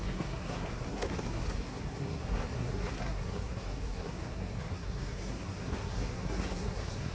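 Steady rumble of a car driving over an unpaved gravel road, heard from inside the cabin: engine, tyre and road noise.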